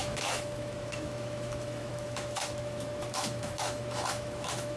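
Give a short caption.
Small hard objects clicking and clattering together in a basket as a child scoops, shakes and tips them, in irregular bursts of sharp clacks.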